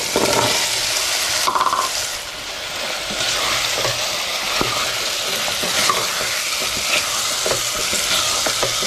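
Onion-and-tomato base sizzling in a metal pot as cubed raw potatoes are tipped in and stirred with a wooden spoon. The spoon scrapes and knocks against the pot over a steady frying hiss, with a brief clatter near the start as the potatoes go in.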